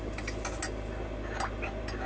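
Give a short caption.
A drinking glass being set down on a wooden counter and a spoon clinking against it as a drink is stirred, a string of separate light clinks and knocks over a steady low hum.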